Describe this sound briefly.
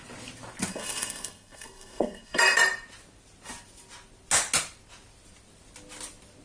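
Eggs knocked against the rim of a bowl to crack them for separating the yolks from the whites.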